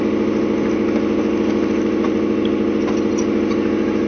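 A steady mechanical hum from a small motor running, with a few faint clicks near the end.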